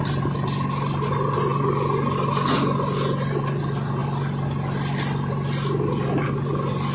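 Boat's inboard engine running steadily, with irregular scraping and rustling as a nylon net full of small fish is hauled over the gunwale and shaken out onto the deck, and scattered sharp slaps and clicks.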